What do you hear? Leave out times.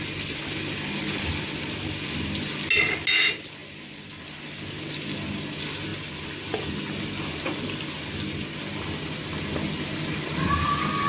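Small dough puris deep-frying and puffing in hot oil: a steady sizzle.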